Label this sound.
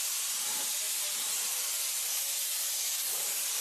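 spray gun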